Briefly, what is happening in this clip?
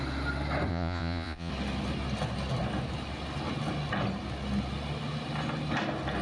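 Diesel engine of a small dump truck running steadily under load as the truck climbs a steep dirt track, with occasional knocks and rattles.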